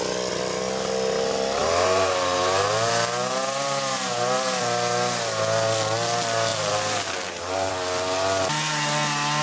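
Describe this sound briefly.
Brushcutter (whipper snipper) with a bump-feed nylon line head running while cutting weeds.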